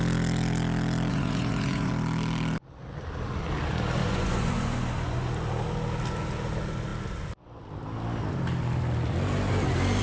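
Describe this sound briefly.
Engines of 1000 cc-class ATVs (quad bikes) revving hard under racing load, their pitch rising and falling. The sound comes in several short stretches joined by abrupt cuts.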